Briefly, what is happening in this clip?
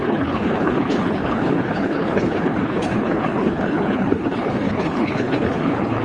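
Steam locomotive pulling away.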